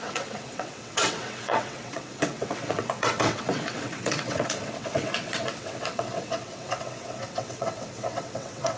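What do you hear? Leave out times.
Small screws being driven into a plastic laptop bottom cover with a screwdriver: scattered light clicks and taps of the driver tip and screws on the case.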